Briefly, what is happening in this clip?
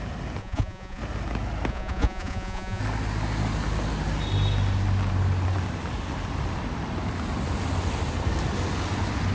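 Street traffic noise: vehicle engines running and passing under a steady hiss.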